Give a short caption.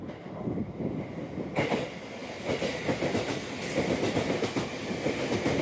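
E257 series limited express electric train passing through the station at speed, its wheels clattering over the rail joints with a few brief high squeals.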